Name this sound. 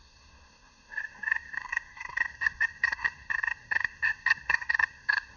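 turkey call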